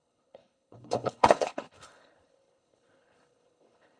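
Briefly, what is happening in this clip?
Hands and a small tool working at a stubborn small fitting on a mini fridge.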